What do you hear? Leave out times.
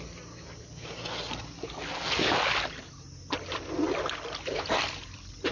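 Bare hands sloshing and splashing through a shallow puddle of muddy water, feeling for fish.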